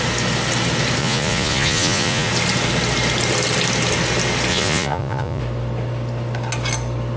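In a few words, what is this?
tap water, scissors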